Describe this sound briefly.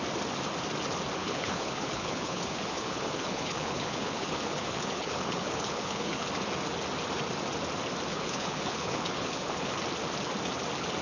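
Steady, even hiss like light rain or static, with a few faint light clicks.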